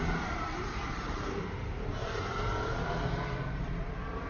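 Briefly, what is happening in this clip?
Road traffic: cars and motor scooters driving past one after another.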